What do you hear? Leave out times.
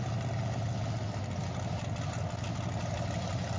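Chevrolet Monte Carlo SS drag car's engine idling with a loud, steady low note.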